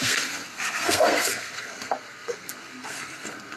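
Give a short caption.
Creality Halot Sky resin 3D printer, a heavy metal machine, lifted and set down on a wooden workbench.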